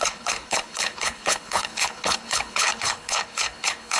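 Hand tool being turned on the threaded mandrel of a rivet nut (nutsert) set in a car's sheet-metal roof, giving steady sharp clicks at about four a second.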